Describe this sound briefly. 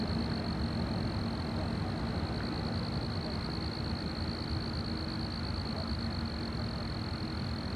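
Outdoor ambience dominated by a steady, high-pitched insect trill, like crickets or katydids calling continuously. A low steady hum and rumble run underneath.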